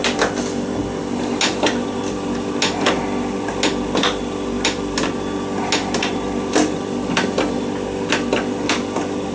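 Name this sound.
button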